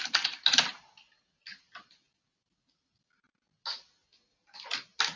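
Typing on a computer keyboard in two quick runs of keystrokes, one in the first second and another from about five seconds in, with a few single keystrokes and a pause between.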